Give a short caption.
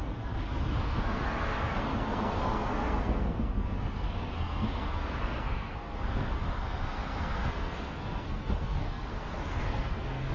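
A car driving on a road: a steady low rumble of tyres and engine, with wind buffeting the microphone.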